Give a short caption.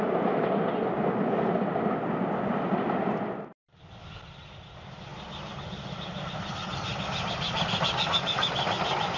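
Steam train running past: a BR Class 2MT 2-6-2T tank engine working steam with coaches.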